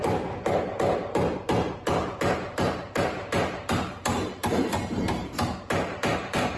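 Hammer tapping on a sheet-steel body panel in a quick, even series of about twenty strikes, roughly three a second, stopping near the end after one last fainter tap.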